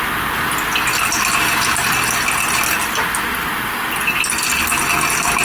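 Petrol trickling and dripping faintly from a 50cc moped scooter's disconnected fuel line into a glass jar. It is a weak stream, the sign of a restriction in the fuel flow.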